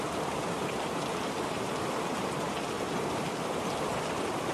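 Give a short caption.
Steady rain falling on a wet surface, an even hiss of drops that does not let up.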